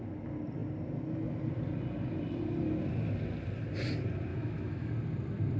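Low, steady rumble of distant city road traffic, growing slightly louder, with a brief hiss about four seconds in.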